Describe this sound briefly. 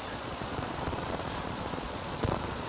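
Automatic washing machine for steel spatulas running: a steady, even hiss, strongest in the highest pitches, with a faint hum beneath it.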